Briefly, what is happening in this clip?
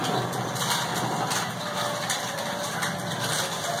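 A steady low mechanical hum, like an engine or motor running in the background.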